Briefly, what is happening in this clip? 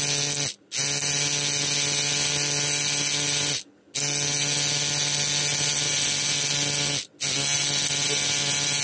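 Homemade tattoo machine built from a small DC motor, buzzing steadily as its needle works into skin: a steady low hum under a strong high hiss.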